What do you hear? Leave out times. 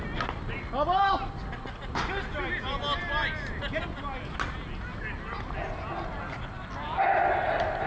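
Players' voices calling and shouting across a softball field, with a few sharp knocks.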